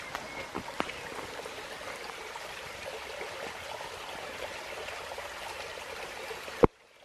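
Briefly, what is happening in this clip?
Small woodland stream trickling steadily as a soft, even rush of water.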